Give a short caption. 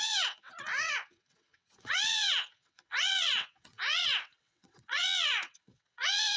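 Orphaned newborn kitten mewing over and over.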